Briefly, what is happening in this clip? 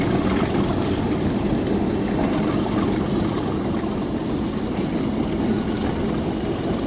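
English Electric Class 37 diesel locomotive at work, its engine growling steadily, with a faint high whine above it.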